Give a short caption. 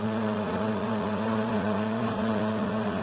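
U.S. Concepts arch moulder starting up.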